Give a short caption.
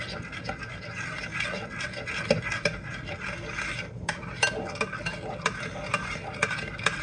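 A big spoon stirring egg batter in a mixing bowl: steady scraping with scattered clicks of the spoon against the bowl.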